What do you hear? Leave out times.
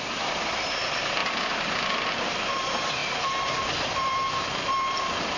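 1992 Mack MR front-load garbage truck's diesel engine running while the Pak-Mor lift arms empty a dumpster and lower it.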